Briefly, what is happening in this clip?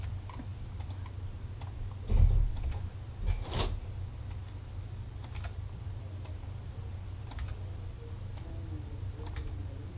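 Scattered clicks of a computer mouse and keyboard as on-screen elements are selected and deleted one by one, over a steady low hum.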